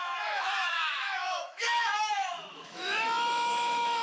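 High-pitched wordless vocal cries, drawn out and gliding up and down in pitch, with a dip in the middle and a long steady held note in the last second.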